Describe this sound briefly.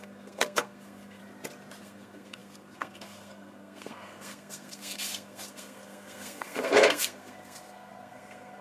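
Hard plastic limit-switch brackets being handled against a CNC mill's frame: a string of sharp clicks and knocks.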